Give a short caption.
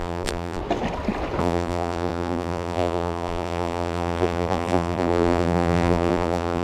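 Small sea waves washing and lapping against concrete tetrapods, a steady wash of water that swells and eases.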